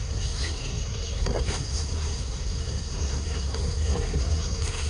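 Forest insect chorus, a steady high-pitched trill, over a low rumble, with a few short clicks and rustles, the clearest about one and a half seconds in.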